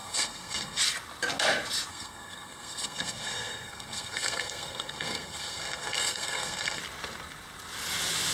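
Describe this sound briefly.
Plastic sheeting crinkling and rustling as a freshly cast aggregate slab is tipped up out of its plastic-lined mould and stood on edge.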